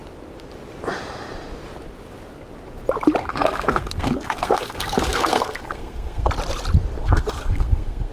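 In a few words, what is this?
fish splashing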